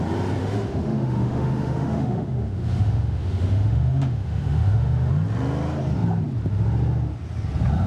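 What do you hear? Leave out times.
Rock buggy's engine working under load as the buggy crawls up rock ledges.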